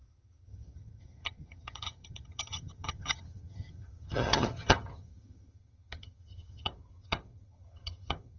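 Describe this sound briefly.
A screwdriver and small steel engine parts handled by hand.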